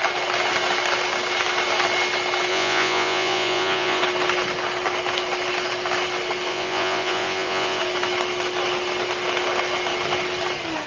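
Lottery ball drawing machine running: its blower hums steadily while the plastic balls tumble and click against the clear chamber walls. Near the end the blower winds down, its hum falling in pitch and the clicking dying away.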